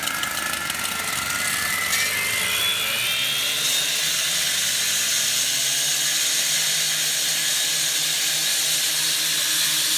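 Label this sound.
concrete saw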